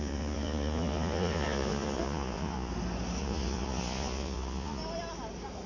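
A motor vehicle engine running with a steady low hum whose pitch shifts a little over one and a half seconds in, under a rushing noise. Faint voices come in near the end.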